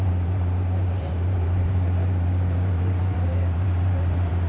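Steady low droning hum of a coast guard patrol vessel's onboard machinery, heard from on deck, with a faint noisy wash underneath.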